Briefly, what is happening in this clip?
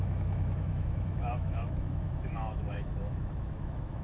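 Steady low drone of a semi truck's engine and tyres heard from inside the cab while cruising at highway speed. Brief snatches of speech come and go over it.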